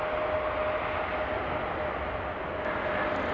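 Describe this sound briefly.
A Boeing 747 freighter's jet engines run with a deep roar and a steady hum as it rolls out on a wet runway.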